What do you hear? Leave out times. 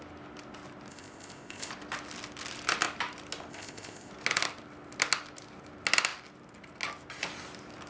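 Reed lashing rustling and crackling as it is threaded through the woven reed basket and pulled snug: an irregular scatter of sharp crinkles and clicks. A faint steady hum runs underneath.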